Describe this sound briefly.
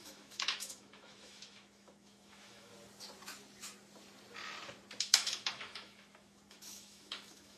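Sharp clacks of a carrom striker hitting wooden carrom men and the board's frame: a handful of separate shots and clicks.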